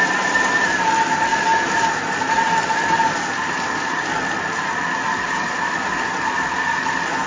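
Thermomix TM6 motor and blades running at speed, mixing a stiff meatball mixture of mince and breadcrumbs in the closed bowl: a steady high motor whine over a loud rushing noise, which cuts off near the end.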